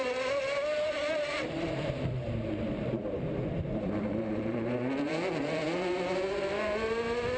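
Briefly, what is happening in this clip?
Chevrolet Cruze Súper TC2000 race car's engine heard on board at racing pace.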